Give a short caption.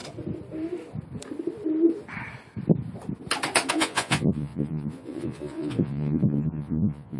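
Domestic pigeons cooing: repeated low, warbling coos through most of the stretch.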